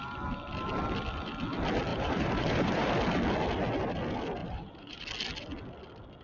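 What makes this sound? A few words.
vehicle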